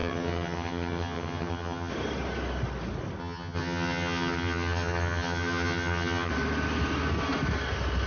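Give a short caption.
Ford Everest four-wheel drive running along a soft sand track: a steady engine and road noise.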